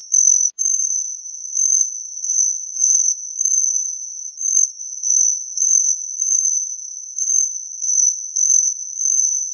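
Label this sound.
hummingbird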